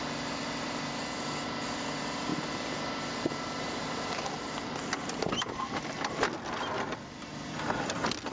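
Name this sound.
pressure washer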